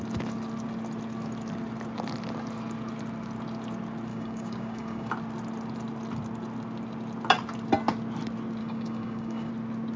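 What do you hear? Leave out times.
Steel ladle clinking and scraping against an aluminium pressure cooker as curry is stirred.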